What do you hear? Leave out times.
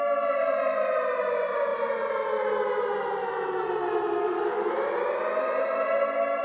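Civil-defence siren sounding for the curfew.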